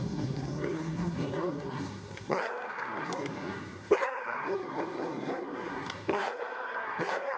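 Pit bull-type dog barking, with about five sharp barks a second or two apart from a couple of seconds in.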